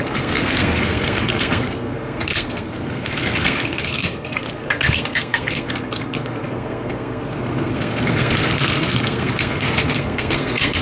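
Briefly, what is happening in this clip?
Wooden toy trains pushed by hand along wooden track: a rolling rumble of wooden wheels that swells and fades several times, with many sharp clicks and clacks of the small wooden cars.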